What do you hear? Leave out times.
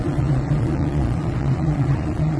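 Large commercial drum coffee roaster running with a loud, steady hum from its motors and fans while freshly roasted beans pour out of the drum into the cooling tray and are stirred by its rotating arms, with a steady hiss of moving beans.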